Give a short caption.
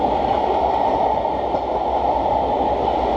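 LNER Peppercorn A1 Pacific steam locomotive 60163 Tornado and its train of coaches passing at speed.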